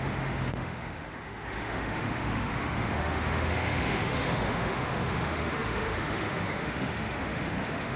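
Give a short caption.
Steady city traffic noise.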